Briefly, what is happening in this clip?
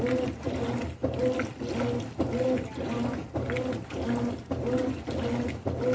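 Consul CWE13AB 13 kg top-load washing machine agitating a soaked queen-size duvet on its duvet cycle.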